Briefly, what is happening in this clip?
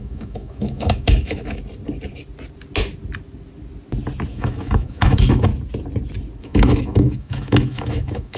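Hands fitting the plastic parts and wiring of an electric screwdriver's housing together.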